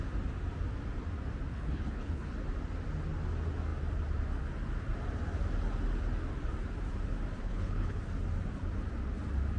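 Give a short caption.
Steady, loud low rumble of vehicle noise with a broad hiss over it, with no clear breaks or sharp events.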